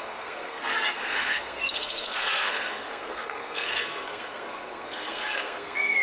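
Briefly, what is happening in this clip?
Mixed forest birdsong: several birds chirping and whistling, with short descending whistled notes and a brief high trill, over steady background noise.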